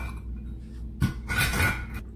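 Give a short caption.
Metal measuring cup clinking and knocking against the rim of a mixing bowl as flour is tipped out of it: a few separate clinks with short ringing.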